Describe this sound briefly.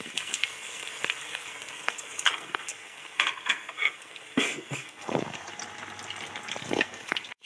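Breadcrumb-coated potato donuts deep-frying in hot oil, a steady sizzle with scattered crackling; they have fried to golden brown and are nearly done.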